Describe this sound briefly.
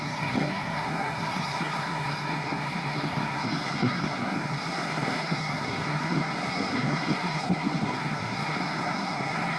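John Deere W650 combine harvester running steadily while harvesting barley.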